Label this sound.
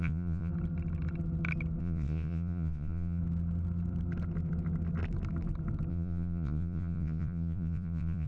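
vehicle engine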